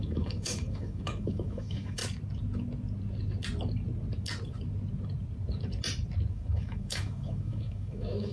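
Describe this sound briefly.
A person chewing food close to the microphone.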